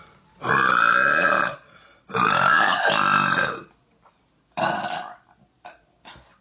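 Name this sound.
burp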